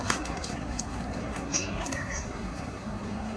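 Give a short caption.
Small birds chirping now and then over a steady low background rumble with a faint hum. Scattered short clicks and rustles are heard throughout.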